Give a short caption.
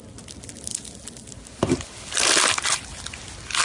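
Crunchy slime squeezed and kneaded by hand, crackling and popping. Faint scattered crackles for the first part.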